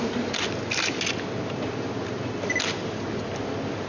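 Several camera shutter clicks, a few in quick succession in the first second and one more near the end, the last preceded by a short autofocus confirmation beep. A steady room hum runs underneath.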